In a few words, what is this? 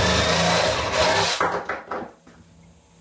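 reciprocating saw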